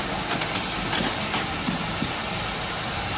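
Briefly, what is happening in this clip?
An eggplant being peeled by hand: a run of light scrapes and clicks as the skin is stripped off, over a steady background hiss.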